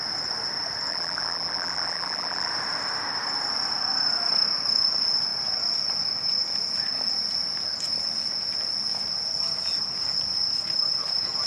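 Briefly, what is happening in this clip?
Crickets trilling in one steady, unbroken high-pitched tone, over a low hum of distant city traffic that swells a little now and then.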